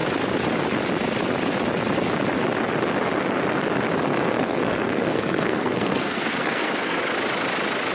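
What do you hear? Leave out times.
Helicopter noise heard on board: a steady rotor and engine rush, with a thin, steady high whine running through most of it.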